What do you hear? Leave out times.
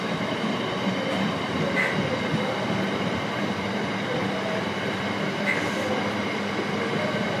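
Container wagons of an intermodal freight train rolling past, a steady rumble of wheels on rail.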